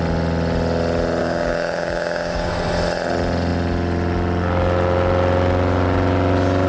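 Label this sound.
car engine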